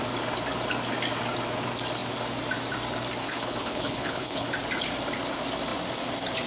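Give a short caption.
Reef aquarium running: a low steady hum, like a pump's, under a wash of trickling water with many small scattered drips and pops.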